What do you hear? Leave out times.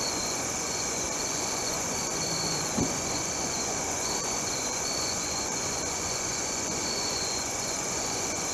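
Insect chorus of crickets singing.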